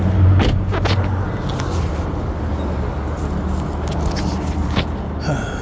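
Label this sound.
car engine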